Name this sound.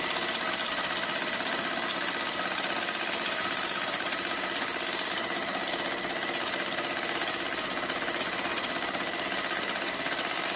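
money counter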